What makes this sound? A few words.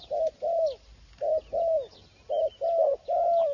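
dove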